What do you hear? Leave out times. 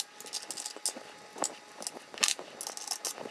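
Small steel socket-head cap screws and a hex key clinking and rattling against an aluminium T-slot bed and its rod-support blocks as the blocks are unbolted.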